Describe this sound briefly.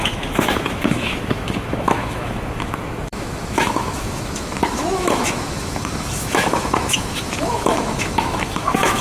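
Tennis rally on a hard court: repeated sharp pops of racket strings striking the ball, with the ball bouncing on the court and footsteps between shots.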